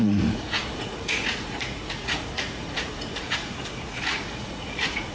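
A man's closed-mouth "mmm" of enjoyment, falling in pitch and lasting under a second, then the small wet clicks and smacks of him chewing a big mouthful of lettuce wrap, about two a second.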